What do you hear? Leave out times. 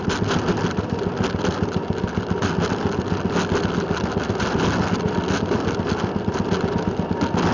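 Small engine of a rail motorcar (speeder) running steadily under way along the track, loud and close.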